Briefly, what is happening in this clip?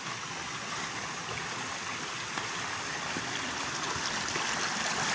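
Small rocky creek running over stones.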